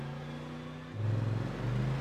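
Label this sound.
UTV engine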